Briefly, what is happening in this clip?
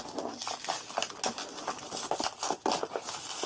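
Clear plastic blister packaging being handled and prised open, crinkling and crackling in dense, irregular bursts.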